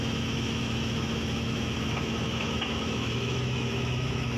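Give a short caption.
Sumitomo hydraulic excavator's diesel engine running steadily at close range, a constant low, even drone.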